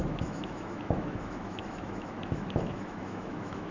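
Marker pen writing on a whiteboard: a run of short scratchy strokes and light taps as words are written out.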